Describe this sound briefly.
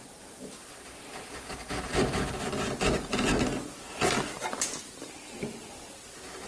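Freshly sharpened Stanley Bailey wood chisel paring a wooden board by hand, each push scraping off a thin curled shaving.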